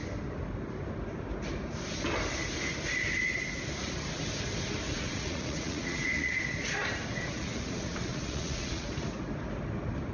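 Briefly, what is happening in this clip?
Steady machine noise and hiss of a silicone-molding workshop. The high hiss cuts out briefly several times, with a few short high squeaks and a couple of sharp clicks over it.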